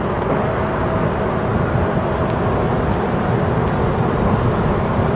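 Boeing 747-8's four GEnx turbofans on final approach with gear down, heard as a steady jet rumble with a faint thin whine in it, growing slightly louder.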